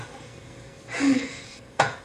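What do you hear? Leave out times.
Metal food tins set down and shuffled on a stone countertop: three sharp knocks, the last with a brief metallic ring, and a longer, noisier scrape-like sound between the first two.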